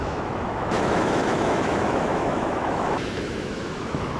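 Surf breaking and washing over a shingle beach, with wind on the microphone. It swells suddenly about a second in and drops back about two seconds later.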